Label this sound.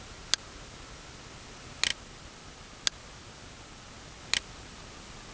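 computer mouse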